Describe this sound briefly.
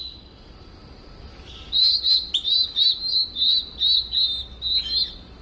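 Cardinal nestlings giving begging calls in the nest: short, high-pitched chirps.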